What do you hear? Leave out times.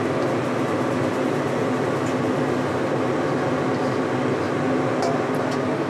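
Steady whirring hum of a fan, likely a kitchen exhaust fan running.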